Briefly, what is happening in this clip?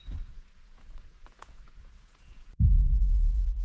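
Rain pattering on a nylon tent fly and the surrounding grass, a dense run of small ticks.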